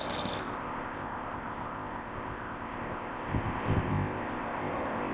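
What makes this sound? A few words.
traffic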